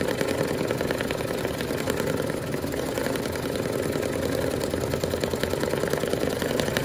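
Brother Luminaire embroidery machine stitching at speed onto stabilizer, a steady rapid needle rhythm that stops abruptly near the end as that section of the design finishes.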